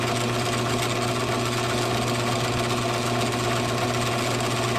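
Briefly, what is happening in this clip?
Metal lathe running steadily under power, a constant even machine hum and whir with no change in speed, as it spins aluminium stock up against a centre drill held in the tailstock.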